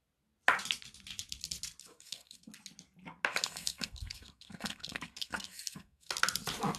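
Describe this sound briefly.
Chihuahua nosing at the paper liner of a cardboard pizza box close to the microphone, a dense crackly rustling of paper and cardboard.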